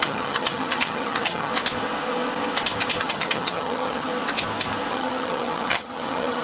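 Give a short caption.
Bench vise being cranked to press a rusted-solid pin out of a ball joint.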